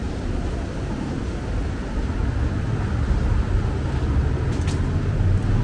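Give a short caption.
City street ambience: a low, uneven rumble of road traffic.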